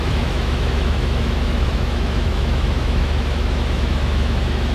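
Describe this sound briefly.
Steady machinery noise with a constant low hum under a broad hiss, and wind rumbling on the microphone throughout.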